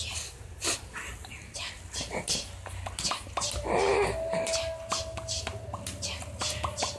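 A toddler's short babbling vocalization about four seconds in, amid breathy, whispery mouth sounds and scattered soft clicks.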